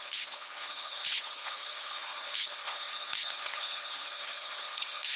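TIG torch striking short tack welds, joining steel rods to bolt heads: several brief arc hisses, with a longer one near the end, over a faint steady high whine.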